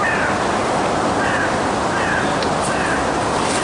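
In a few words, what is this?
bird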